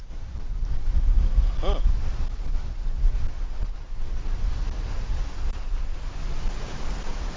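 Wind buffeting the microphone: a loud, uneven low rumble, with a brief voice about one and a half seconds in.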